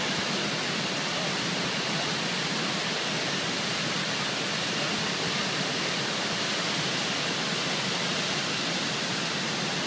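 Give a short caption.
Niagara Falls pouring into the gorge: a steady, unbroken rush of falling water that does not change.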